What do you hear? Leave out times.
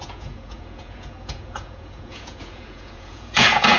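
Plastic spatula tapping and scraping as chopped onions are pushed off a plate into a nonstick wok.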